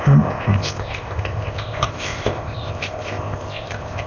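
A man chewing a bite of grilled meat close to the microphone: faint, irregular mouth clicks and smacks over a low steady hum.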